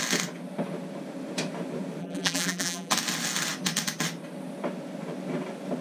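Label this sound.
MIG welder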